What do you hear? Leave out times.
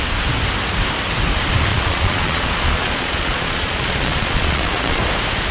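Steady rushing water of surf washing up a sandy beach, mixed with small waterfalls spilling down the cliffs, over a low rumble.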